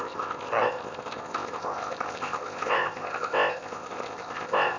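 Thick pork humba sauce bubbling at a simmer in a pot as it reduces and turns sticky. A steady bubbling runs underneath, with four short, louder bubble pops.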